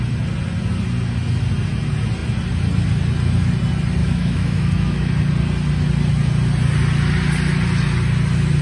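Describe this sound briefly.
An engine idling steadily, a low even rumble.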